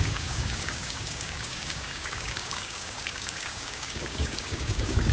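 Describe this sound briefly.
Steady rain with rolling thunder.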